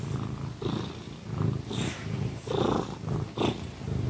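Domestic cat purring softly, the low rumble swelling and fading about once a second with its breathing. A louder scuff about three seconds in stands out above the purr.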